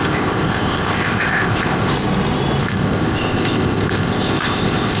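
A metal spoon stirring barley powder and water into a paste in a stainless steel bowl, with a few light clicks of the spoon against the bowl. The two sharpest clicks come about three and four and a half seconds in, over a faint steady hum.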